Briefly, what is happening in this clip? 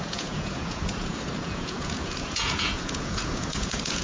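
Raindrops pattering on a tarp shelter: scattered, irregular ticks over a steady low rumble.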